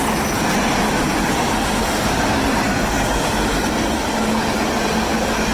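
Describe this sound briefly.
Cars of a Norfolk Southern manifest freight train rolling past at close range: a loud, steady rumble and rattle of steel wheels on rail, with a steady low hum running under it.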